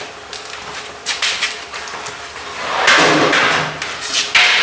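Loud clattering and knocking of hand tools being picked up and rummaged through on a workbench, in two bursts: one about three seconds in and one near the end, with a few light clicks before them.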